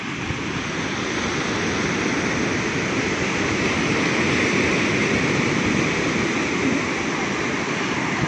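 Surf breaking and washing up a sandy beach: a steady rushing that swells a little midway and eases again.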